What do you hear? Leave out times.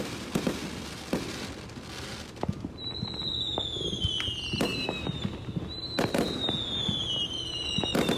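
Fireworks going off close by: a rapid, irregular string of sharp bangs and crackles.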